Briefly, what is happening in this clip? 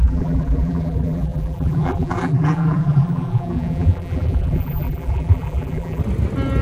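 Cars and trucks driving past one after another, their engines running and rising and falling as each goes by.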